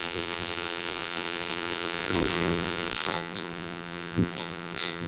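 Onion and tomato masala sizzling in a pot while a wooden spatula stirs it. About two seconds in, a clatter and a sharp click as the glass lid goes on the pot, and the sizzle drops away. A metal spoon then clinks lightly a few times against a small bowl, stirring yogurt.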